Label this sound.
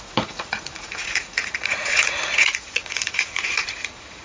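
paper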